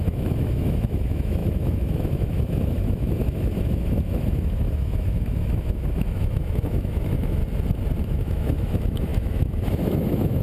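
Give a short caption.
Steady wind rush on a motorcycle-mounted camera's microphone at cruising speed, with the KTM 990's V-twin engine running evenly underneath.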